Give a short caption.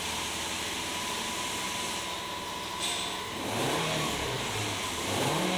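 2004 Subaru Liberty's 2.5-litre flat-four engine running steadily.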